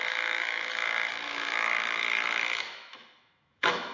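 Cordless drill driving a lag screw into a pre-drilled wooden block, running steadily under load, then winding down and stopping about three seconds in. A short burst follows near the end.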